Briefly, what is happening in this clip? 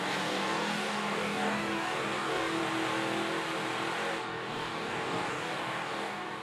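The V8 with open headers in a lifted GMC pickup on 44-inch mud tires, revving hard as the truck churns through deep mud.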